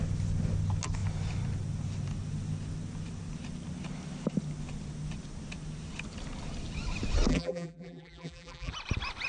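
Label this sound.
boat motor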